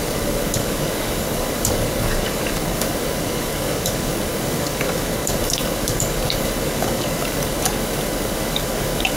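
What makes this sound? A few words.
computer mouse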